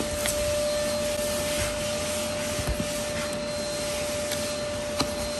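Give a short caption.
Paperback books being handled: a hand sliding over a paper cover and pages being turned, with a few light taps. Under it runs a steady hiss with a constant faint tone.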